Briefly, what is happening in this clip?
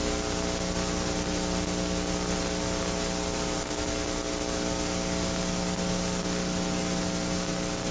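Steady electrical hum with static hiss, several steady tones layered together, broken only by a few faint clicks.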